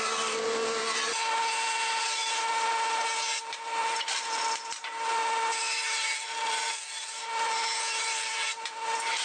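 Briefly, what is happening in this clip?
Benchtop jointer running with a steady motor whine while a board is pushed across its cutterhead, the knives shaving the edge flat and square.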